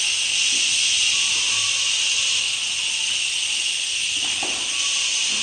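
A man breathing out one long, steady 'shhhh' hiss: the qigong healing sound for the liver.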